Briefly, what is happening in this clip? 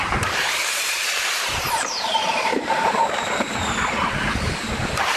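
Electric mitre saw cutting pine pallet boards into short blocks: the motor running and the blade biting through the wood.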